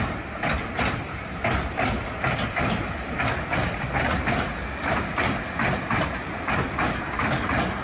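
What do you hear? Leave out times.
The Hythe Pier Railway's narrow-gauge electric train running along the pier, its wheels clicking rapidly and steadily over the rail joints.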